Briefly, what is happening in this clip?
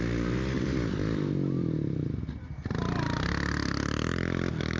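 ATV engine revving up and easing off again and again as the quad is throttled through tight turns, its pitch rising and falling.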